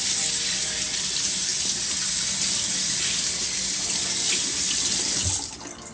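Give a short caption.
Kitchen faucet running steadily onto a whole permit fish as it is rinsed by hand in a stainless steel sink, water splashing off the fish into the basin.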